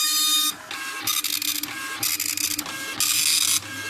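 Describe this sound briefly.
Panasonic KX-P1694 dot-matrix printer printing, its print head rasping across the paper in short passes one after another.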